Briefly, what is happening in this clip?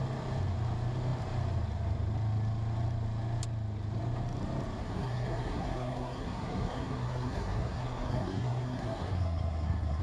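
Polaris RZR 900 side-by-side's twin-cylinder engine running under way, heard from inside the cab, its pitch shifting up and down as the throttle changes.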